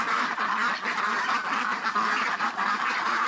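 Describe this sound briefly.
A flock of domestic ducks quacking.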